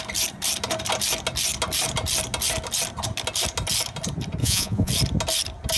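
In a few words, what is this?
ratchet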